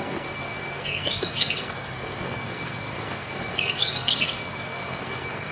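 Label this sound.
bird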